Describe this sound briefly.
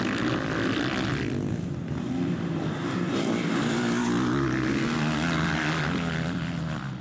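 Motocross dirt bike engines racing, revving hard and easing off so the pitch keeps rising and falling.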